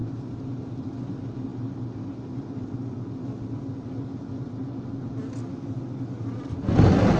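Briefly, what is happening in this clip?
Steady low hum of a honeybee colony inside a frameless hive.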